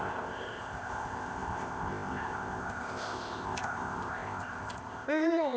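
Steady low rumbling hiss of background noise, even throughout, with a short 'mmh' of tasting near the end.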